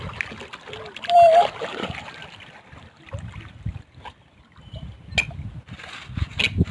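Water splashing and lapping as a crowd of black swans and Eurasian coots jostles at the water's edge. One short pitched bird call about a second in is the loudest sound, and the splashing grows louder near the end.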